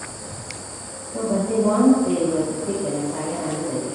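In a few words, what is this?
voice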